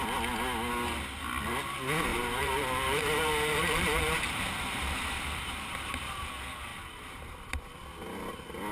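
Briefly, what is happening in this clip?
KTM 125 two-stroke dirt bike engine heard from a camera mounted on the bike, its revs climbing again and again through the gears and dropping off between, with dips around the corners.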